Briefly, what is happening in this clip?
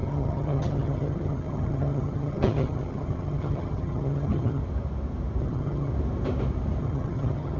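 AN-8800 diesel railcar running along the track, heard from inside the car: a steady low rumble of engine and wheels on rail, with a few sharp clicks scattered through.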